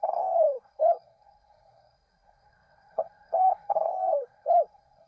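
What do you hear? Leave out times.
Spotted dove cooing: a phrase of several short coos.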